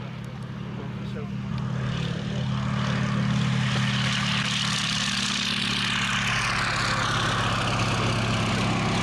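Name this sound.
aircraft engine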